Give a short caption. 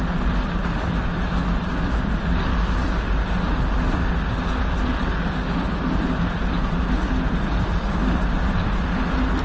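Wind buffeting the microphone of a moving bicycle, with the tyres rolling on smooth asphalt, a steady rushing noise.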